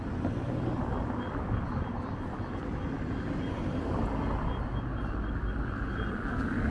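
Street ambience: a steady low rumble of vehicle engine noise.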